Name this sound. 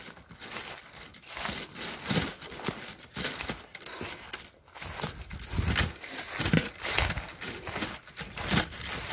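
footsteps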